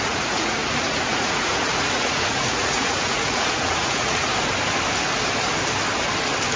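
Heavy rain downpour: a steady, dense hiss of rain falling, very strong and unchanging.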